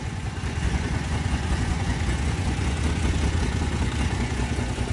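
Kawasaki Brute Force 750 V-twin ATV engine idling steadily in neutral. The freshly rebuilt engine is running smoothly and sounds good.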